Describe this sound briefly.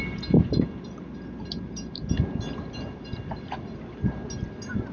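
Water lapping and sloshing against shoreline rocks, with scattered faint ticks.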